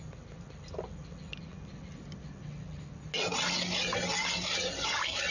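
Mustard oil in a heated karai sizzling and crackling loudly. The sizzle starts suddenly about three seconds in, as a metal spatula spreads the hot oil; before that there is only a faint steady hum.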